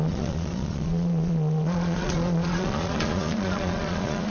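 Peugeot 205 GTI's four-cylinder engine at high revs, heard from inside the cabin, the pitch dipping briefly on short throttle lifts and climbing again. A couple of sharp knocks about two and three seconds in.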